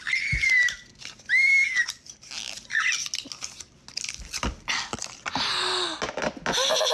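A girl's two short, high-pitched excited squeals about a second and a second in, then the crackle and rustle of a cardboard box being opened by hand, ending with a loud excited exclamation.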